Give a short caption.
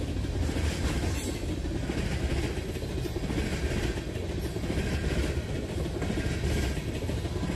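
A CP/CPKC freight train rolling past at speed: a steady low rumble of cars on the rails with the regular clickety-clack of wheels over rail joints.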